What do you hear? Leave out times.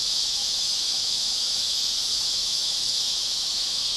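Steady insect chorus: a continuous, high-pitched drone that holds level without a break.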